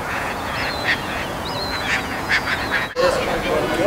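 Birds calling: a run of short, high chirps and gliding calls over a steady low background hiss, then people's voices near the end.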